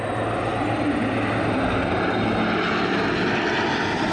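An A-10C Thunderbolt II's twin turbofan engines and a propeller warbird's engine flying past together in formation. The roar builds as they come overhead, and near the end the pitch starts to drop as they pass.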